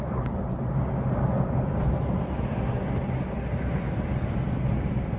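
Steady engine and road noise of a moving car heard from inside the cabin, an even rumble with a low hum.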